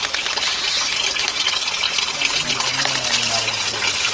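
Grass and dry leaves rustling and crackling steadily, with many small clicks.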